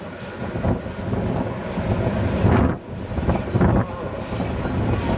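Rolling rumble of passing trains: a loaded oil-tanker freight train running away on one line while a Class 153 single-car diesel railcar approaches on the next. Wind buffets the microphone, with heavier swells about two and a half and three and a half seconds in.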